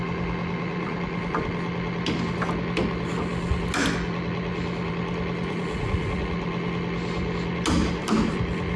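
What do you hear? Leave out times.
Sharp plastic clicks and snaps as a GMC grille emblem is pressed into place on the grille.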